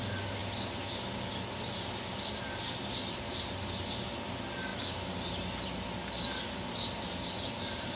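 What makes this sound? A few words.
bird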